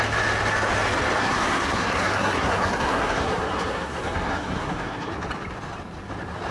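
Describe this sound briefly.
2009 Chevrolet Silverado 2500HD pickup running under load as it pushes snow with a Western V-plow, heard from a distance.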